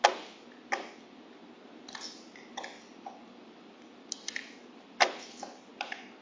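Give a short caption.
Computer mouse and keyboard clicking: irregular sharp clicks, some single and some in quick runs of two or three.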